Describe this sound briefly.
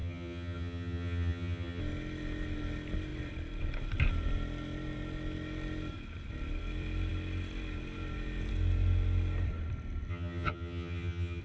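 Snowmobile engine running under way, its speed rising and falling with the throttle.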